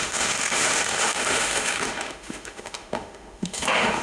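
Packaging paper and plastic wrapping crinkling and rustling as it is handled, with a quieter stretch after about two seconds and one short, loud rustle or rip near the end.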